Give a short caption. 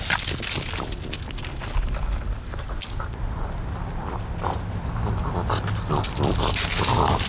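A French bulldog playing with a ball in dry leaves and grass right by the microphone: irregular crunching and rustling of leaves, with the dog's own grunting noises.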